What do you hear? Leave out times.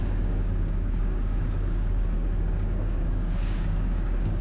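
Perkins T6.3544M turbocharged six-cylinder marine diesel running steadily under way, heard from inside the wheelhouse.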